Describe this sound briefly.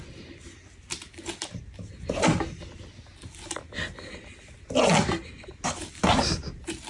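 Short scraping, rattling noises from a sliding door and its round recessed handle, about five of them, as a toddler paws and tugs at the handle and a cat pushes his hand away.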